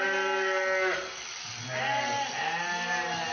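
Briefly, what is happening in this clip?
Sheep bleating over and over, several calls overlapping at different pitches.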